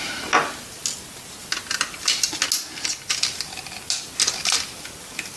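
Irregular small clicks and taps of hard plastic and wiring being handled as the receiver circuit board is worked loose from a radio-controlled toy car's plastic chassis.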